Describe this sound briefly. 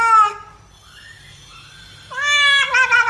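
Domestic cat yowling while being bathed.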